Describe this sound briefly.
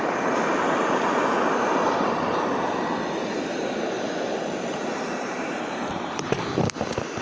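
eufy robot vacuum running close up, a steady whirring hiss from its suction fan and brushes.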